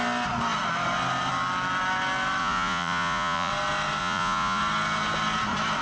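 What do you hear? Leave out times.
Small car's engine heard from inside the cabin, driven hard.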